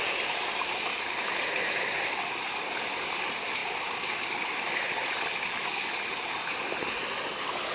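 Shallow, stony woodland stream trickling and running over stones in a steady rush of water. A few low thuds come near the end.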